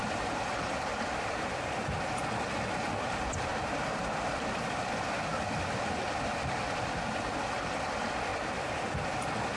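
Steady rush of wind and water on a sailboat under way, with a couple of faint high ticks.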